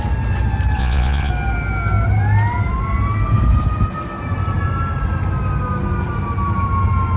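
Emergency vehicle siren wailing: its pitch slides slowly down, swings back up a little after one and a half seconds in, then falls slowly again. A low rumble runs underneath.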